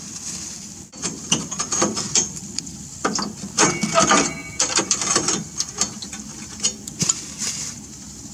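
Irregular metallic clicks and rattles as the old rusty exhaust pipe of a Poulan riding mower is worked loose and removed. The clicking starts about half a second in, is busiest in the middle and thins out near the end.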